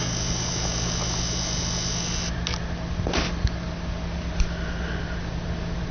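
Indoor room tone: a steady low electrical hum with a high hiss that stops about two seconds in, and a few light clicks and knocks from handling the camera.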